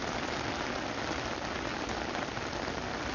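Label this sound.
rain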